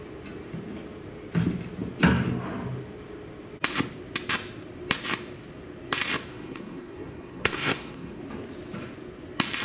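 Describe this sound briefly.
Stick (arc) welding on a steel frame.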